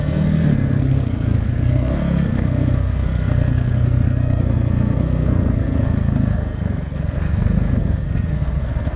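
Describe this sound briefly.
1981 Kawasaki KE175 motorcycle's single-cylinder two-stroke engine running, its pitch rising and falling with the throttle.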